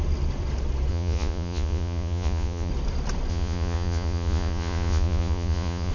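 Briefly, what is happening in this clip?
Engine and road noise of a Pontiac Trans Am–based KITT replica heard from inside the cabin while driving, steady throughout, with a few brief faint high squeaks now and then. The fan belt is making an abnormal noise.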